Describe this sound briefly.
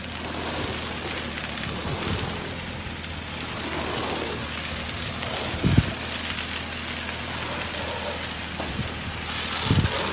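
Steady hiss of a pressure washer's water spray.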